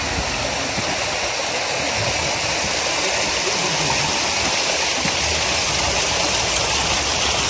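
Water pouring steadily from inlet spouts into concrete trout-farm raceways: a continuous splashing.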